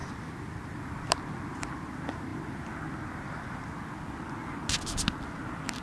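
Footsteps through leaf litter and twigs: a few sharp clicks and crackles over a faint, steady low rumble, with a cluster of crackles about four and a half seconds in.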